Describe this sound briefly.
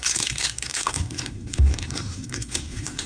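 Clear plastic wrap on a toy blind-box canister crinkling and tearing as fingers pick and pull at it: a rapid, irregular string of crackles and snaps.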